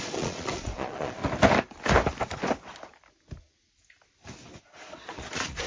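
Chocolate bars and boxes being handled and set down inside a cardboard box: rustling of packaging with a few dull knocks, a short pause midway, then more rustling and a knock near the end.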